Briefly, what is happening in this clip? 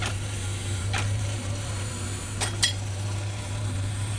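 Battery-operated Piggy Cook tin toy running, its small motor and gears whirring steadily.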